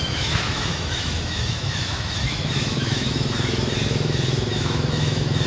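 Low, steady engine hum of an unseen motor vehicle, growing a little louder about halfway through.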